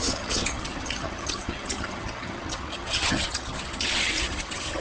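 Close-miked eating sounds: wet chewing and mouth clicks, with a hissing slurp of soup from a spoon about four seconds in.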